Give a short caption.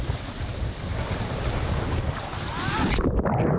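Shallow surf washing and foaming around a GoPro held at the waterline, with wind buffeting the microphone.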